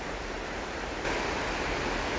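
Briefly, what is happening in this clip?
Snake River water pouring over a long low dam and tumbling across the rocks below it.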